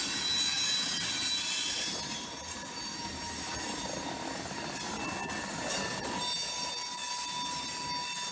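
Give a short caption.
Loaded covered hopper cars of a freight train rolling past, their steel wheels squealing in steady high tones over the rumble and clatter of the trucks on the rails.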